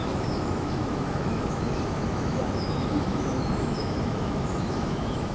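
Steady outdoor background noise with faint, scattered high bird chirps.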